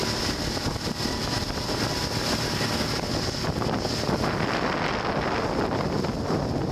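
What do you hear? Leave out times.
A small open motorboat's 30 hp outboard motor running steadily at cruising speed, under the rush of water and spray along the hull.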